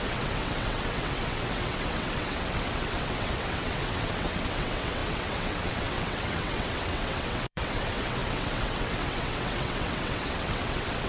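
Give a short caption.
Pink noise test signal.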